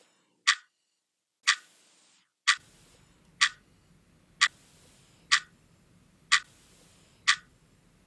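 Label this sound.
clock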